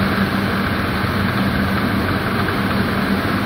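Steady background hum and hiss, a constant low tone under even noise, with no distinct events.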